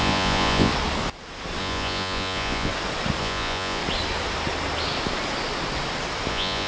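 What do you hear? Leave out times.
Forest ambience.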